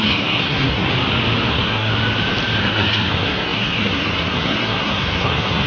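Steady city background noise: a continuous hiss of distant traffic over a low hum.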